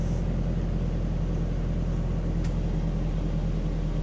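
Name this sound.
motorhome engine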